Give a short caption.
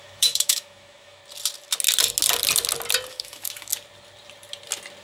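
Twin-shaft mini shredder's steel cutters chewing up a Hot Wheels die-cast toy car.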